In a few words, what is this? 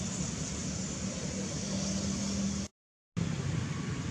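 ambient noise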